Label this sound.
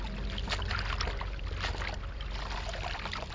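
water splashing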